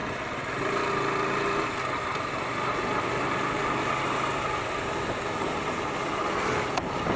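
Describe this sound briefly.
A vehicle running.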